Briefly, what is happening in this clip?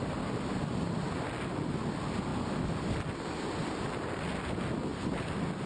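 Loud, steady wind rushing over a wing-mounted GoPro's microphone on a hang glider in flight.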